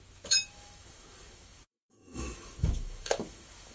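A single small metallic clink with a short ring, then, after a brief cut in the sound, a few dull knocks as a rifle barrel and reloading gear are set down on the padded bench.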